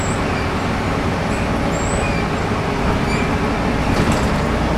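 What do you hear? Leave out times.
Interior sound of a Volvo B7RLE bus under way: its six-cylinder diesel runs with a steady low hum, and small rattles come from the saloon.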